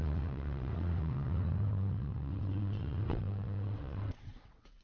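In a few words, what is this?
car engine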